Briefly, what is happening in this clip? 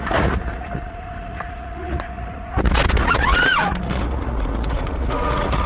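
Dash-camera audio of a crash with a bus skidding on a snowy highway.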